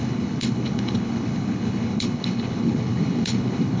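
Three small, sharp clicks, spaced more than a second apart, from fingers handling a Uwell Crown D pod vape, over a faint low room hum.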